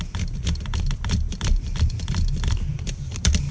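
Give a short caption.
Screwdriver turning and tightening the terminal screws on a duplex electrical outlet held in the hand: irregular small clicks and scrapes of metal and plastic over a low rumble.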